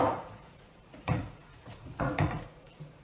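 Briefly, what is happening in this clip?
Wooden spoon knocking and scraping against a metal frying pan while stirring gnocchetti. There are about five knocks.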